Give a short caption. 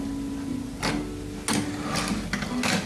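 Plastic toy vehicles being handled and set down on a wooden cabinet top, making scattered clacks and knocks.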